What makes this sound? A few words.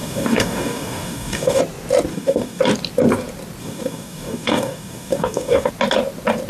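eye nut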